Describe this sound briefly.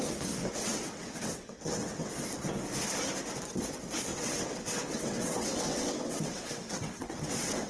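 Packing material being handled in a cardboard box: irregular rustling and scraping of polystyrene foam and cardboard.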